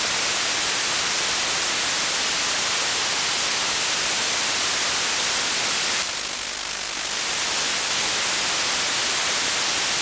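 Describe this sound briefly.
Wideband FM hiss from an RTL-SDR software radio tuned between stations, with no signal captured.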